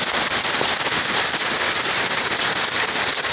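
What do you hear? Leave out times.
Steady rain falling on trees and open ground, an even dense hiss.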